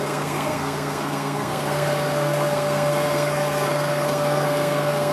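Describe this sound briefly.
Bench drill press motor running with a steady hum while small wooden watch parts are drilled.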